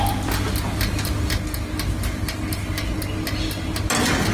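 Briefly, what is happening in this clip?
Countertop electric oven's mechanical timer ticking steadily.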